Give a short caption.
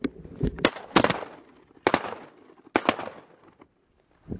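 Ducks quacking: loud, short, separate quacks.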